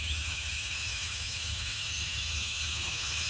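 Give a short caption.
Steady, high hissing drone of an insect chorus, with a low rumble underneath.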